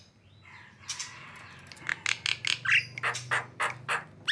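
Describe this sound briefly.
Male Javan myna (jalak kebo) singing: scattered short whistles and chirps broken by several bursts of fast repeated notes.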